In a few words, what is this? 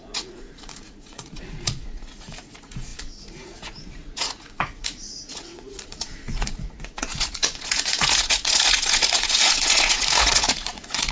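card pack wrapper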